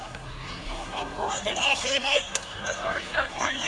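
Several voices of players and spectators calling out at once across a sports field, none clearly worded, with two short sharp knocks about two seconds in.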